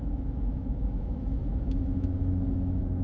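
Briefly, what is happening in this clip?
Steady road and tyre rumble with the engine running, heard from inside a truck's cabin while it drives at highway speed.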